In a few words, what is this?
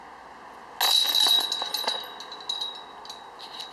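disc golf basket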